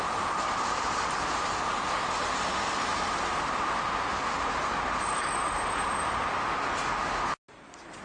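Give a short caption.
Heavy city car traffic: a steady, loud wash of engine and road noise from a jam of cars.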